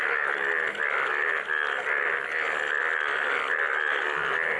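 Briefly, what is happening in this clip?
A dense chorus of Indian bullfrogs, the breeding males turned bright yellow, many calling at once in overlapping, pulsing croaks with no break; it is a monsoon mating chorus.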